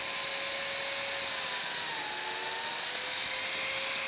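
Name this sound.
biscuit joiner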